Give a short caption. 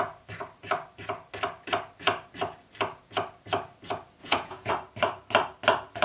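Kitchen knife chopping bell peppers on a wooden cutting board. A few scattered strokes come first.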